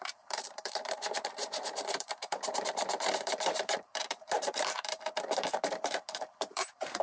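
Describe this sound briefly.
Thin sheet-metal band being handled and fastened onto a plastic fan shroud: rattling, scraping and clicking.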